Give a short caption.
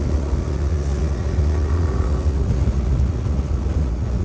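TVS Raider 125's single-cylinder engine running steadily at cruising speed, heard with a strong low wind rumble on the rider's helmet microphone.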